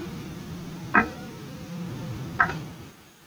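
Chalk tapping against a chalkboard twice, about a second and a half apart, then a softer low knock near the end.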